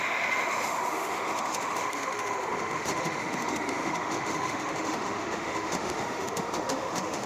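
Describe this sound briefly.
Model freight train behind a diesel switcher locomotive rolling along its track, wheels clicking over the rail joints.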